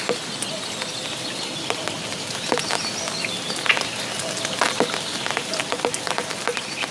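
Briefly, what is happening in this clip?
Spring rain over a forest pond: a soft steady patter with many individual drops landing as sharp, irregular taps. A high trilling call comes in several times over the rain.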